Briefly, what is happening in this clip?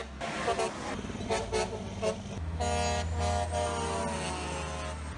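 Grover 2000/2001 rectangular air horns on Kenworth semi trucks sounding a multi-tone chord, over diesel engine rumble.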